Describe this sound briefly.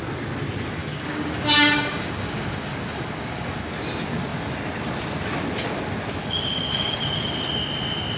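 Freight train of tank wagons rolling past at close range.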